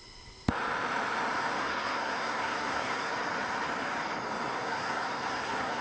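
Handheld Bernzomatic TS8000 gas torch with a Searzall attachment: a faint hiss of gas, then a sharp click of the igniter about half a second in as it lights. It then burns with a loud, steady hiss of flame through the Searzall's glowing screens.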